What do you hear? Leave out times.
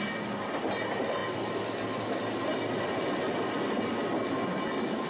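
Manx Electric Railway tram running on tightly curved track, its wheels squealing on the rails in thin high tones that come and go and shift in pitch, over a continuous rumble of wheels on rail.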